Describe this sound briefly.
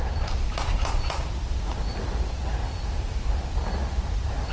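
Low wind rumble on an action-camera microphone.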